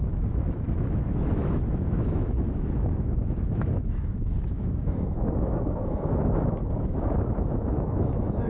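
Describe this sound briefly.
Heavy wind rushing over the microphone of a camera on a Norco Aurum downhill mountain bike at speed, with tyre noise on the dirt trail. There are occasional sharp clatters from the bike over rough ground.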